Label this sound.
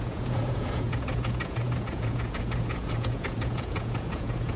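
paintbrush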